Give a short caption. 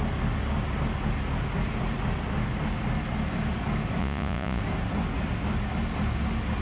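12-valve Cummins turbodiesel in a rat rod, idling steadily after its rebuild.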